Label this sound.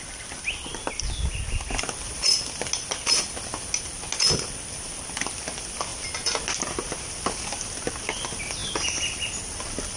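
fire starter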